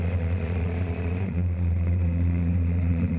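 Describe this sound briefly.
Ford Pop drag car's engine heard from inside the cabin: a deep steady idle.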